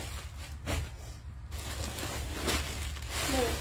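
Rustling of clothing and its plastic packaging as the garments are handled and folded, with a couple of soft knocks and a few spoken words near the end.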